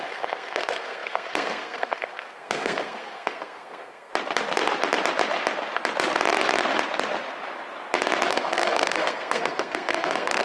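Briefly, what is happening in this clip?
Aerial fireworks display.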